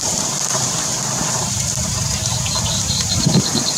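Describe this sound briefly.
Octopus and squid crackling and popping on a hot stone slab.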